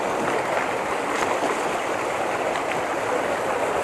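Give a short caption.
Shallow, rocky forest stream rushing and splashing over stones close by: a steady, even rush of water.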